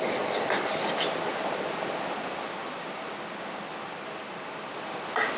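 Cherry tomatoes being cut and handled on a bamboo cutting board: a few sharp knocks on the wood, the loudest near the end, over a steady hiss.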